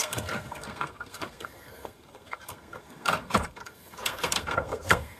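The plastic housing and internal parts of a Victor Clavia RC-G15MD boombox being handled during reassembly: irregular clicks, knocks and rubbing of hard plastic, in a few clusters.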